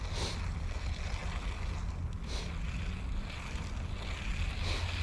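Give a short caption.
Wind buffeting the microphone: a steady low rumble, with a few faint brief hissy swishes over it.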